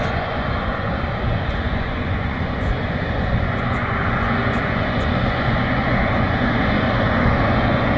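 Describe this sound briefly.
Boeing 777F freighter's twin GE90 turbofan engines running at taxi power as the aircraft taxis closer: a steady jet engine noise with a few held tones, slowly growing louder.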